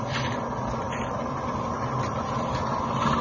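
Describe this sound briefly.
Shovels scraping and chopping through wet concrete mix on bare ground, with many short sharp scrapes and clinks, over the steady hum of an engine.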